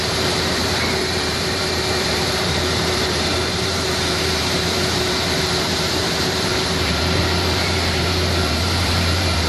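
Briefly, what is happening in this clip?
Toilet paper and kitchen towel converting line running: loud, steady machine noise with a high hiss and a low hum.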